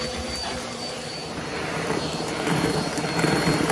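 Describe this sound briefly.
Vacuum cleaner running as its nozzle sucks up a pile of confetti, sequins, glitter and coins from carpet, with many sharp clicks and rattles as pieces are drawn into the nozzle.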